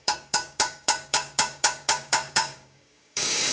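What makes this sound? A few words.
centre punch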